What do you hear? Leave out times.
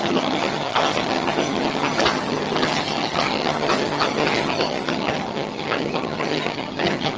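Narrow-gauge forest railway train running, its wheels clattering and knocking over the rail joints.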